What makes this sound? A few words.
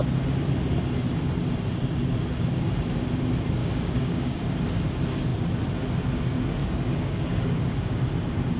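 car interior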